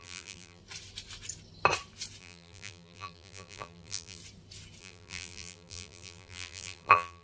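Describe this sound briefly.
Stone pestle pounding and grinding fried chillies, shallots and garlic in a stone mortar (ulekan and cobek): a steady run of soft crushing, scraping taps, with about five sharper stone-on-stone clacks that ring briefly.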